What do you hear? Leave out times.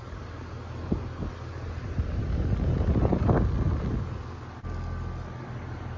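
Goodman 14 SEER central air-conditioner condensing unit running with a steady low hum.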